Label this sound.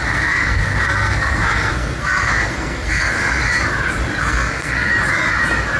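crow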